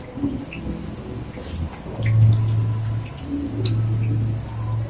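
Close-up eating sounds: fried chicken and spaghetti being chewed and picked at by hand, with small wet clicks and smacks from mouths and fingers. A low hum comes in twice in the middle and is the loudest thing heard.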